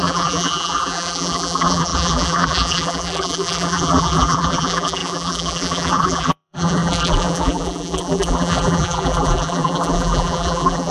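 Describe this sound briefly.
Underwater sound picked up by a submerged camera.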